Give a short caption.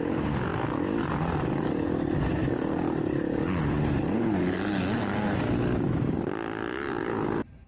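Several dirt bike engines revving hard during an arenacross race, their pitch rising and falling with the throttle, several at once.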